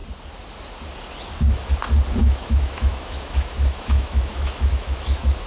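Wind buffeting an outdoor camera microphone: an irregular low rumble with soft thumps that grows louder about one and a half seconds in.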